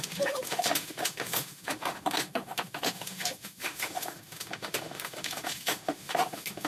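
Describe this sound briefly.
Cardboard boxes and their plastic wrapping being handled and pulled open, with dense crinkling, scraping and knocks.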